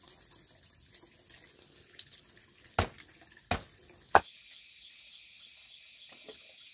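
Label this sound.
knocks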